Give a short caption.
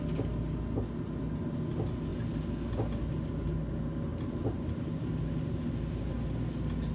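Eurotram running on its rails, a steady low rumble carrying a constant high whine. The electric drive's whine glides slowly down in pitch.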